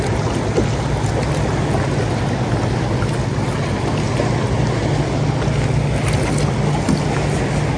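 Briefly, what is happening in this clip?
Water splashing and sloshing against the plastic hull of a sit-on-top kayak as it is paddled through light chop, with wind buffeting the microphone.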